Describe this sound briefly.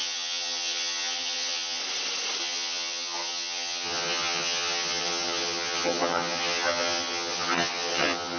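Food frying in a ceramic-coated frying pan on an induction cooktop.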